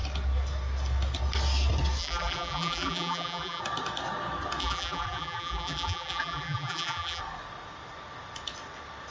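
Scattered clicks of a computer mouse and keyboard, coming in small clusters, with two sharper clicks early on. Under them runs a faint steady hum that drops away about three-quarters of the way through.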